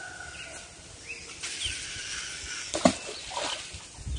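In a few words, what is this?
rooster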